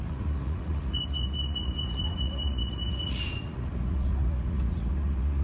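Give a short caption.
New Flyer DE40LF diesel-electric hybrid bus pulling slowly into a stop with its engine running.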